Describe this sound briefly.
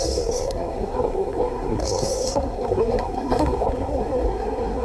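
A yellowfin tuna being fought from a kayak: a rod is pumped and a conventional reel cranked over a steady rumble of sea and wind, with a low hum.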